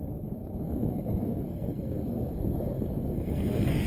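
Wind blowing across the microphone: a steady low rumble that fades in at the start and builds gradually louder.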